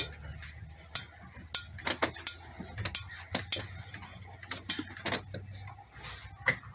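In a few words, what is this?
clothes iron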